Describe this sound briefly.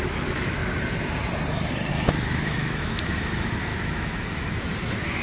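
Steady rush of road traffic, engines and tyres passing.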